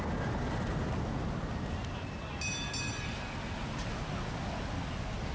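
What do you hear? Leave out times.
Busy beach ambience: a steady low wind rumble on the microphone with the murmur of distant voices.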